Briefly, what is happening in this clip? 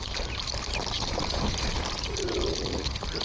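A flock of black vultures crowding and feeding close around the camera: many short clicks and scrapes of beaks and feet on shells and mud, with wing flaps and a few short low sounds.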